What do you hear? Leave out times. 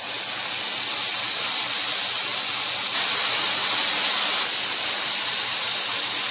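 Airbrush spraying primer: a continuous high hiss of air and atomised paint.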